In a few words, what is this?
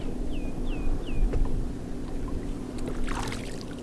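fish splash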